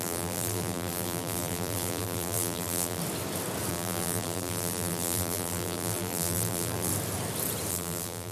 Recordist: Raimonda Diskaitė
Description: Recorded on a forest road. Bird sounds, insects and distant traffic. Recorded with ZOOM H2N Handy Recorder.